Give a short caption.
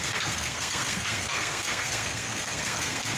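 Heavy rain mixed with hail: a dense, steady hiss of downpour with frequent sharp ticks of hailstones striking the ground and nearby surfaces.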